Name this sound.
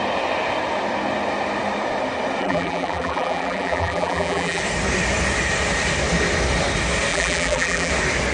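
passing train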